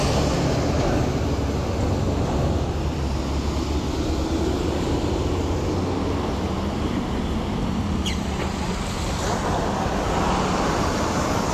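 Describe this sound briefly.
Road traffic on a wet road: tyres hiss over the water with a steady low rumble.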